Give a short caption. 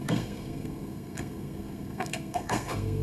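A few sharp clicks of plastic Lego bricks being handled and pressed together on a table.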